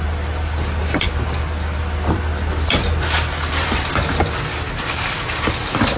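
Scattered light knocks and clicks of food packages and containers being handled and set down on a table, five or six in all, the sharpest about three seconds in, over a steady low hum.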